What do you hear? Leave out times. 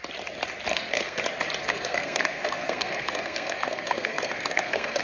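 The last of a choir's held chord fades away.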